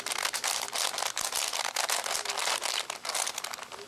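Plastic clicking and clacking of a 5x5 puzzle cube as its layers and slices are turned by hand in quick succession, thinning out near the end.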